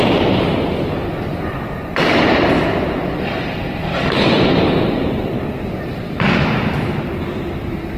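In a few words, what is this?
footsteps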